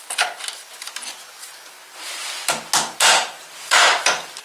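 Plastic wheel cover being pressed and knocked by hand onto a car's steel wheel, with faint rubbing first and then several sharp knocks in the second half as it snaps into place; the loudest comes near the end.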